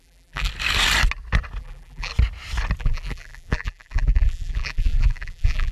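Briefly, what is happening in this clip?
Close handling noise on a camera mounted on a radio-control model plane.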